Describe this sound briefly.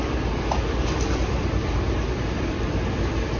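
Low engine rumble of a vehicle, slowly fading, with people talking in the background and a few sharp clicks.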